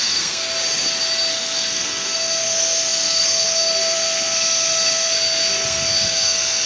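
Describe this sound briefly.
Handheld electric spray gun running steadily while spraying: a constant motor whine over a hiss.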